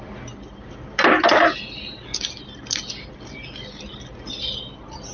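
A small glass bowl clinking as it is set down. There are two sharp knocks close together about a second in, with a brief ring, then a few lighter clicks.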